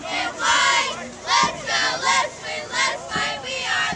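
Squad of cheerleaders chanting a cheer in unison, a string of high-pitched shouted syllables in an even rhythm.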